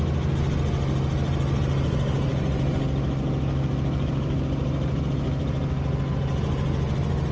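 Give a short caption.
Helicopter engine and rotor heard from inside the cabin, running steadily through lift-off and climb, with a strong low hum.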